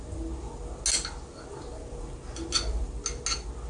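Light clicks of a metal fork, about five short taps as pickled baby onions are picked up and set on the pizza: one about a second in, four more in the second half.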